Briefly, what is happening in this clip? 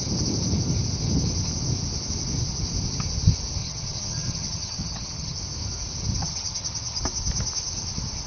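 Insects chirring in a steady, high-pitched chorus with a fast pulsing, over low gusts of wind on the microphone that come and go.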